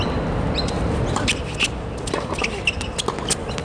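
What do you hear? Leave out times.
Tennis rally on an outdoor hard court.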